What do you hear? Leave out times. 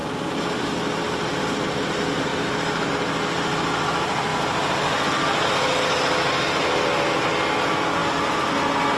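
Heavy harvest machinery running.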